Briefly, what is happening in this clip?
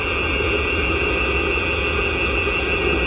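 Steady rushing wind and tyre-on-tarmac road noise picked up by a camera mounted on a moving road bicycle, broken by about five sharp clicks.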